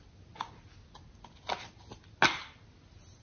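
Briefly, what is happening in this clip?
Hands handling small plastic cups and containers: irregular short rustles, scrapes and clicks as they are picked up, turned and set down.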